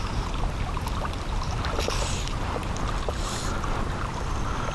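Small stream running steadily under a low rumble, with scattered faint clicks and two short hisses, about two and three and a half seconds in.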